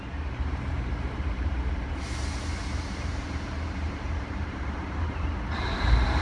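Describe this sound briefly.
Class 155 Super Sprinter two-car diesel multiple unit pulling away from a station stop.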